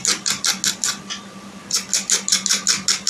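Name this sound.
knife scraping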